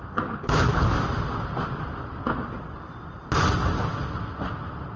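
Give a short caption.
Aerial firework shells bursting in a display.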